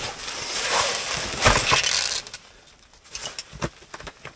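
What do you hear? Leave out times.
Someone rummaging through a fabric bag.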